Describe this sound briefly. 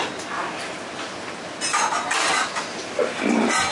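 Metal kitchen utensils and dishes clinking and knocking together in three short bursts, some clinks ringing briefly.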